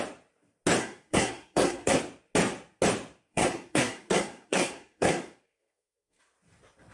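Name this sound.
balloon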